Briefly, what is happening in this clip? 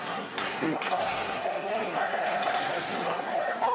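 Ice hockey play: repeated knocks and thuds of pucks, sticks and players against the boards, over many voices calling and shouting from the stands and bench.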